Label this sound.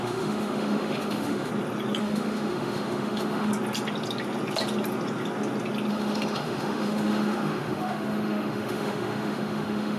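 sink water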